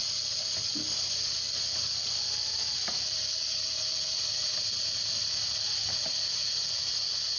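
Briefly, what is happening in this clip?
Think Gizmos Gyro Zoomer mini RC helicopter's tiny electric motors running in a steady high-pitched whir, its rotors spinning while it is held in the hand. The owner suspects a split gear slipping on the motor shaft, which keeps it from lifting off.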